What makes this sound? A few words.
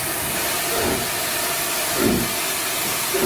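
steam locomotive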